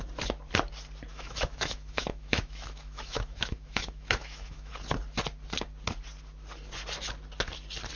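A tarot deck being shuffled by hand: a continuous run of quick, irregular card flicks and clicks, several a second.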